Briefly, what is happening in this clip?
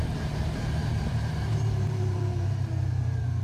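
Can-Am side-by-side engine running at road speed, heard from inside the open cab with wind and tyre rush; the engine note rises and eases a little with throttle.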